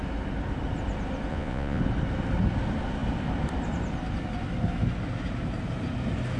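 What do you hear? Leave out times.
Diesel engine of a BR232 'Ludmila' locomotive, a 16-cylinder Kolomna diesel, running as the engine moves slowly at shunting speed, growing louder as it comes nearer.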